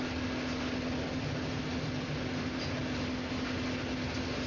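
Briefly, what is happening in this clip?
LDE2100 (060-DA) diesel-electric locomotive under way, its Sulzer diesel engine holding a steady drone over wheel-and-rail rumble.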